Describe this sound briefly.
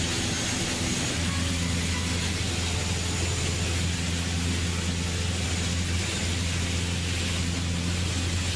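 Piper light aircraft's piston engine and propeller droning steadily in cruise flight, heard inside the cabin.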